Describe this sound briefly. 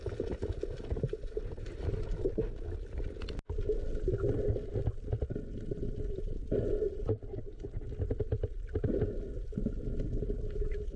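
Muffled water sound as picked up underwater: a steady low rumble with scattered sharp clicks.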